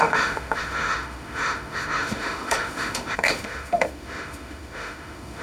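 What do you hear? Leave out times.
Sharp metallic clicks and taps of hand tools working on the diesel engine's injector fuel lines, a few of them loud.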